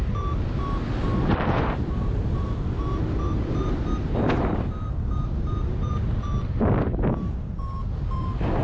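A paragliding variometer beeping in a quick, even string of short tones, about three a second, drifting slightly up and down in pitch: the climb signal, sounding while the glider rises in lift. Loud wind buffeting the microphone runs underneath and swells in several gusts.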